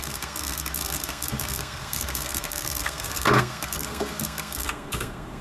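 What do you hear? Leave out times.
Fast typing on a Tecware Phantom RGB mechanical keyboard.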